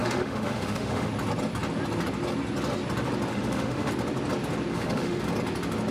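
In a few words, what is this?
race car engine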